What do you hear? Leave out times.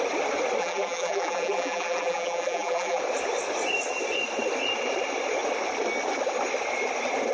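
Steady rushing noise of flowing water, like a stream.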